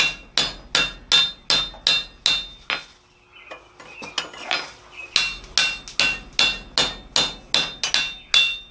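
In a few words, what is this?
hammer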